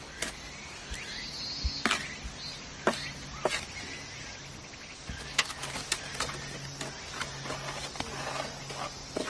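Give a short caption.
Irregular clicks, knocks and scrapes of a plastering trowel against a mortar board, bucket and lath-covered wall as wet mortar is scooped and spread, over a steady low hum.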